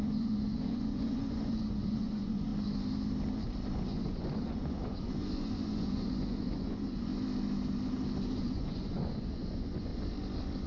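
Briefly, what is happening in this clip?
Trail motorcycle engine running at steady riding revs, its pitch rising and dipping a little now and then as the throttle changes.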